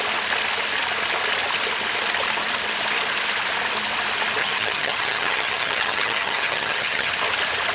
Paper Dome 紙教堂, Nantou County - Stream
Water sound
Zoom H2n MS+XY
Puli Township, 桃米巷52-12號, 24 March, 07:39